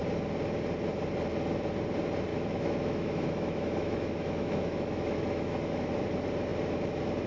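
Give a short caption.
Piper PA-28-180 Cherokee's four-cylinder Lycoming O-360 engine and propeller droning steadily in flight, heard inside the cockpit; the pitch and level hold constant.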